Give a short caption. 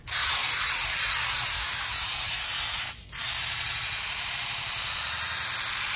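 Aerosol can of fast-drying spray polyurethane spraying in steady hissing passes: five long sprays broken by short pauses as the nozzle is released between passes.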